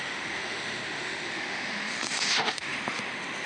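Steady hiss of freeway traffic heard from above. A quick cluster of sharp knocks and clicks comes about two seconds in.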